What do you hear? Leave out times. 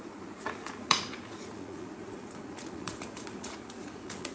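A tarot deck shuffled by hand, overhand style: a run of irregular light card clicks and riffles, over a low steady hum.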